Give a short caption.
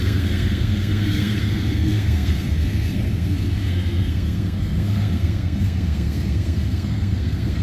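Mixed freight cars of a CSX manifest train rolling past on the rails with a steady low rumble of wheels on track.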